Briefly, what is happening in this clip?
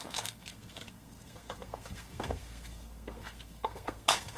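Foil trading-card pack wrappers crinkling and tearing as packs are opened by hand, with irregular sharp crackles and small clicks.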